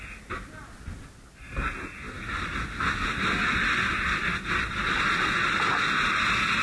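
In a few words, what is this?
fire hose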